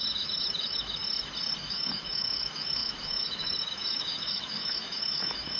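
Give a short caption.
Several insects, crickets among them, singing together, each in its own high-pitched pulsing rhythm that repeats steadily. Underneath is a steady rush of flowing stream water.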